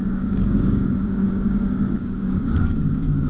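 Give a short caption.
BMW E36 318is four-cylinder engine heard from inside the cabin on track.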